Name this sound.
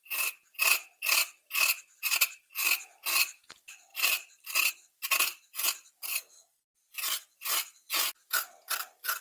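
scraping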